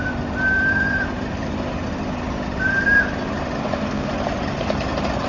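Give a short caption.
5-inch gauge GWR 14XX live-steam locomotive running towards the listener.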